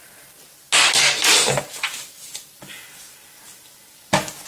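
Makeup tools being handled on a tabletop while a brush is picked out: a sudden clatter of knocks and rustling about a second in, then a shorter knock near the end.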